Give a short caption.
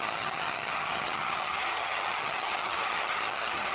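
Steady, loud hiss of steam blasting out from the side of a C2-class narrow-gauge steam locomotive.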